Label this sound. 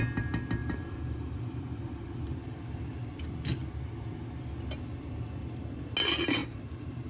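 cooking pot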